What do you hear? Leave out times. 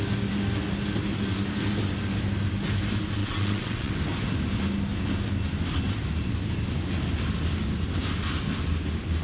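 Freight cars of a Norfolk Southern mixed freight train rolling past, a steady rumble of wheels on rail with some clicking over the joints.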